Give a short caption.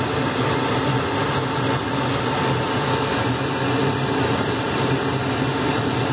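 Lennox G40UH gas furnace with its draft inducer motor running steadily.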